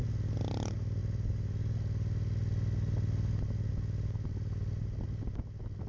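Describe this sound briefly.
Yamaha Tracer 700's parallel-twin engine running at low, steady revs while riding slowly, heard from the bike itself.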